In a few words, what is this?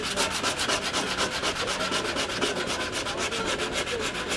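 surfboard waxing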